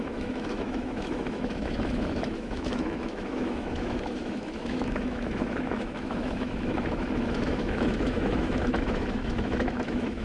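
Mountain bike rolling fast down a dirt singletrack: the tyres rumble over the trail and the bike rattles, with wind on the microphone. A faint buzzing hum comes and goes.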